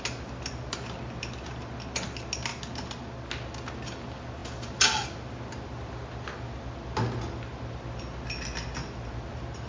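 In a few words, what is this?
vending machine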